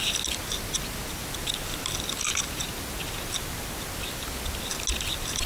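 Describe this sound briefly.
Sharp clicks and crackling ticks picked up by an underwater camera over faint hiss. They come in small clusters.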